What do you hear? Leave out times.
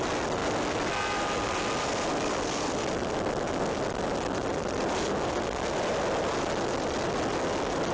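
Motorcycle travelling at road speed: loud, steady wind rush on the microphone over the drone of the engine.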